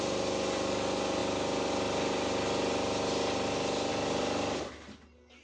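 A nozzle spraying inside an enclosed parts-cleaning cabinet: a steady hiss over an even machine hum, cutting off about four and a half seconds in.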